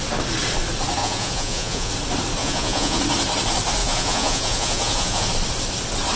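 Pencil shading on drawing paper: faint, steady scratching of the lead as it is worked over the sheet, with a small tick about half a second in.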